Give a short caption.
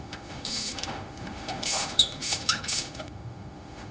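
Socket wrench breaking a corroded spark plug loose from the cylinder head.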